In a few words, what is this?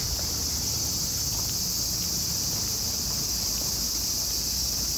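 insects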